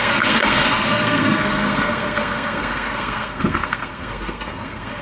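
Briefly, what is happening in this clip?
Airflow rushing over a hang glider in flight, heard as steady wind noise on a camera mounted on the wing, with a few short sharp clicks or rattles.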